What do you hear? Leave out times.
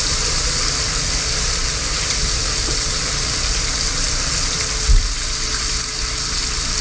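Bacon slices frying in an electric skillet: a steady sizzling hiss of hot fat, broken by a few sharp clicks and pops.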